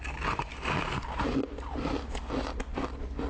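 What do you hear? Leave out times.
Close-miked biting and chewing of chunks of freezer frost: a dense, steady run of crunchy, squeaky crunches.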